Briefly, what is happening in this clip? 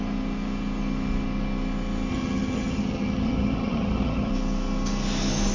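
Stadtbahn light-rail car at a standstill in an underground station: the car's equipment hums steadily, with a few short hisses of air.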